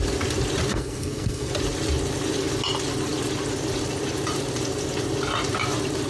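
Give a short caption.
Tilapia frying in hot oil: a steady sizzle, with a few sharp clicks and knocks.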